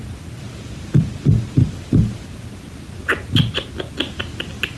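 Hardcover books being handled and shifted: four dull thumps, then a quicker run of light clicks and taps.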